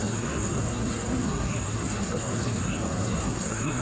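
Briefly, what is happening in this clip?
Rice-paddy field ambience: a steady high-pitched insect drone.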